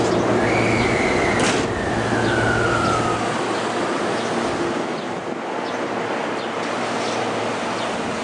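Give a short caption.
JR West 223 series electric train accelerating away from a station: its VVVF inverter whine climbs briefly.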